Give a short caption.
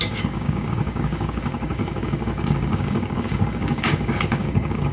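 Pot of pork-rib nilaga soup boiling on the stove, a steady low rumble, nearly boiling over. A few light clicks come through it, the last as a ladle knocks the pot.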